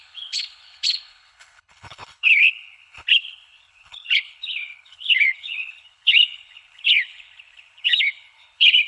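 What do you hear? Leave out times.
American robin singing.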